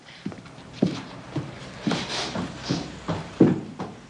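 A child's footsteps indoors, about two a second, walking and then climbing a staircase.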